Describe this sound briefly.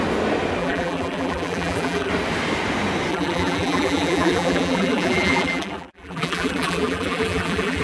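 Great Western Railway Hitachi intercity train running along the platform with a steady rumble and whine.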